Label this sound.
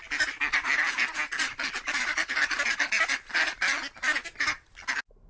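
duck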